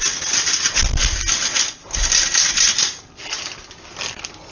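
Hand-operated stainless-steel flour sifter being worked to dust powdered sugar, its mechanism making a rapid clicking rattle with a few dull knocks. The clicking stops about three seconds in.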